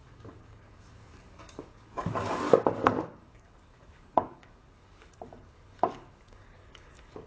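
Engine parts handled on a metal workbench while the crankcase cover of a torn-down Kohler twin is moved: a scraping rattle lasting about a second, about two and a half seconds in, then a few light knocks and clicks spaced a second or so apart.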